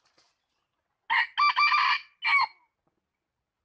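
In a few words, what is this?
junglefowl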